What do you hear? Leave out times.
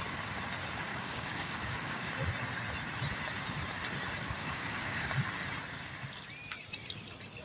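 Night-time chorus of crickets and other insects: steady high-pitched trilling.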